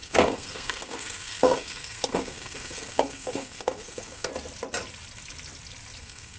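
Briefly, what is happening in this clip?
Sliced onions and golden-brown garlic sizzling in hot oil in an aluminium pot, sautéing.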